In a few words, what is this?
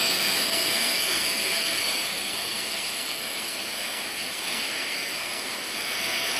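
TIG welder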